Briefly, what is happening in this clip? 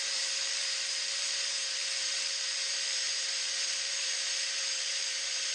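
Angle grinder running steadily, its disc grinding across a sheet of 1018 mild steel: a constant motor whine under the hiss of abrasive on metal.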